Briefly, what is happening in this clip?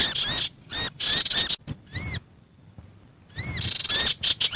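Bird-lure (pikat) recording for small birds: a mix of the sirtu's harsh chattering, a sunbird's busy calls and a black-naped monarch's calls as if it were caught and pinned (kejepit). It is a dense run of rapid high chirps and trills.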